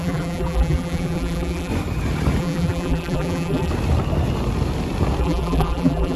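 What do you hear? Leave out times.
Bajaj Pulsar NS200's single-cylinder engine pulling under throttle at road speed, heard from the rider's helmet with heavy wind rush over the chin-strap-mounted phone's microphone.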